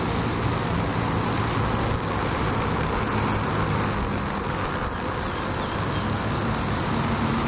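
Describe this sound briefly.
Steady hum of road traffic.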